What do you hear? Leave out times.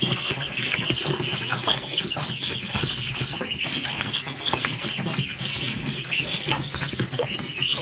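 A large brood of Khaki Campbell ducklings peeping continuously, many high calls overlapping into a dense chorus.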